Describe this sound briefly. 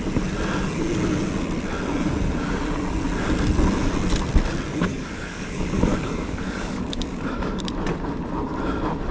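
Cro-Mag hardtail mountain bike with plus tyres being ridden along a dirt trail, giving a steady rolling rumble and rattle.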